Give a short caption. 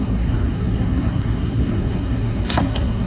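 A steady low background hum, with a few light clicks and knocks of hard plastic vacuum parts being handled and a knob being turned.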